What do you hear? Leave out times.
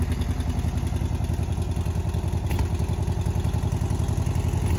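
1969 Volkswagen Beetle's air-cooled flat-four engine running steadily at idle.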